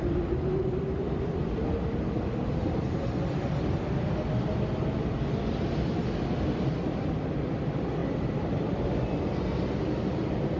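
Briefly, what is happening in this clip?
Hanshin 8000-series electric train pulling away from a station platform, its traction motors whining in a rising tone as it speeds up, over the steady rumble of the wheels on the rails.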